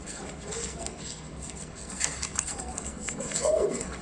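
Light clicks and taps of a pen and a folded paper note being handled on a table, with a short rising-then-falling tonal call near the end.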